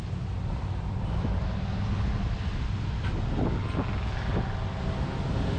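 Wind buffeting the microphone as a steady, fluttering low rumble.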